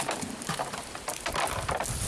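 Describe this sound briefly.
Fish flapping against a plastic drum and a fishing net being shaken out into it: irregular quick taps, slaps and rustles.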